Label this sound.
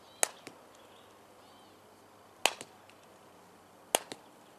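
softball bat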